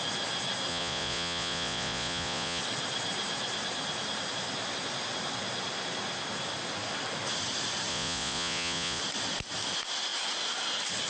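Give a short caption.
Steady hissing background noise.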